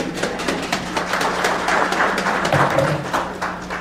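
A congregation clapping, a dense patter of hand claps that dies away near the end.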